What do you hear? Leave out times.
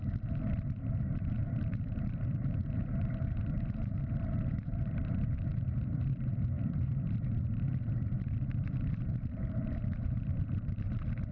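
Wind buffeting the microphone of a bike-mounted camera riding along a paved road: a loud, steady low rumble with no breaks.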